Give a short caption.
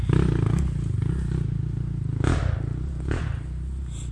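Enduro motorcycle engine running under load as the bike climbs the trail, slowly fading as it pulls away.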